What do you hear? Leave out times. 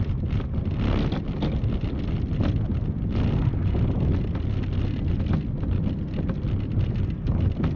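Riding noise of a bicycle, picked up by a camera on the bike: a steady rumble of wind and tyres, broken by frequent small knocks and rattles as it rolls over brick-paved paths and asphalt.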